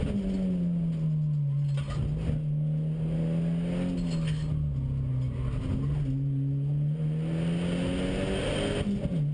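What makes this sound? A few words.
race car engine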